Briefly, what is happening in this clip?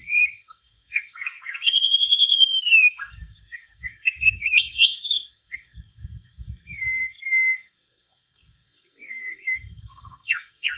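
A songbird singing a varied run of clear whistled phrases and chirps that glide up and down. Low muffled thumps come at times through the first two-thirds.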